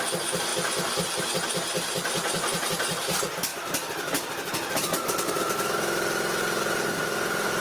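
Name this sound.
lawn mower engine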